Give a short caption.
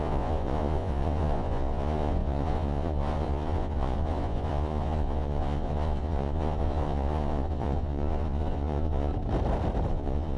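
Harley-Davidson touring motorcycle's V-twin engine running at a steady cruising speed, mixed with a steady rush of wind on the bike-mounted microphone.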